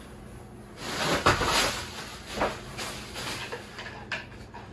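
Product packaging being handled and pulled open: scraping and rustling, loudest about one and a half seconds in, with a sharp click near the end.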